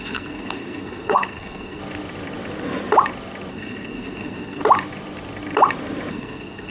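Samsung Galaxy S4 mini touch sounds: four short water-drop blips, spaced a second or two apart, as its touchscreen is tapped through the settings menu. A few faint clicks near the start come from the phone being handled.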